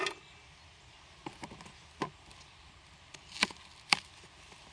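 Knife cutting an onion into big chunks on a cutting board: a handful of sharp, separate chops at irregular spacing, the two loudest about three and a half and four seconds in.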